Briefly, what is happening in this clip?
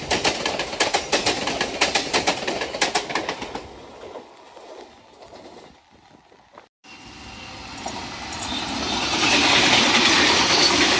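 Mumbai suburban electric multiple-unit local train passing at speed.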